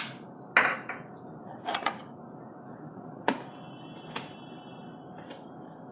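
Dried chickpeas poured from a plastic measuring cap into the chamber of a hot-air snack maker: a short rattling rush at the start. Then a string of light plastic clicks and knocks as the clear top and measuring cap are fitted onto the machine.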